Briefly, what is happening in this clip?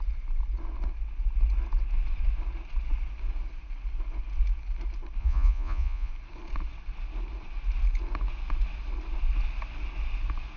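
Santa Cruz Nomad mountain bike descending a rough dirt trail at speed: wind rumbles on the microphone while the bike rattles and knocks over the bumps.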